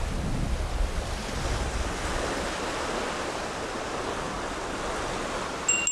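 Steady rush of small surf washing onto a sandy beach. About five and a half seconds in, the small bite bell on a surf rod's tip starts ringing in quick jingles as a fish strikes the bait.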